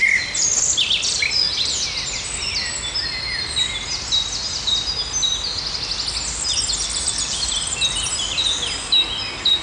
Soundscapes > Nature
2025c0519 12h58 Albi Table vers aire de jeu lEchapee Verte
Subject : Date : 2025 05/May 19 around 13h Location : Albi 81000 Tarn Occitanie France Weather : Hardware : Zoom H2n on a "gooseneck/clamp" combo for action cams. Processing : Trim and normalised.
81000, albi